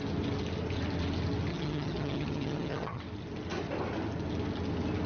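Cumin seeds (jeera) sizzling and crackling in hot oil in a kadai, over a steady low hum.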